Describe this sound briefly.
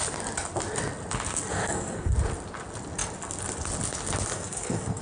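An egg frying in oil in a stainless steel pan: faint sizzling with scattered small crackles and pops.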